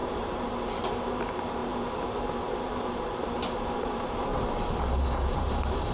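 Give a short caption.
Tram standing with a steady electrical hum and a few scattered clicks, heard from inside the cab.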